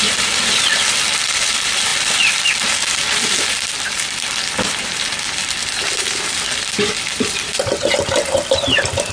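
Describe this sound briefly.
Chicken curry sizzling and frying in a wok over a wood fire, a metal ladle stirring and scraping in the pan.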